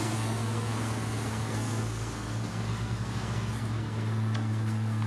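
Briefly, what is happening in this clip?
Heavy diesel dump truck engines running with a steady low hum and traffic noise.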